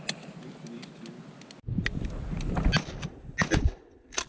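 Shotgun shots from several duck hunters firing at an incoming bird: four sharp blasts over the last two seconds or so, two of them almost on top of each other. Wind rumbles on the microphone.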